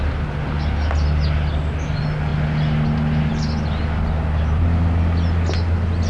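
A steady low mechanical hum, shifting slightly in pitch about four and a half seconds in, with small birds chirping now and then and a couple of faint knocks.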